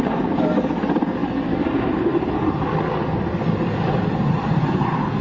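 Mi-8-family helicopter flying low past: a loud, steady rush of rotor and turbine noise.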